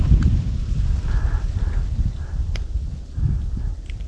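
Wind rumbling on the microphone, with soft rustling and a few faint sharp clicks from handling a small largemouth bass and its hook.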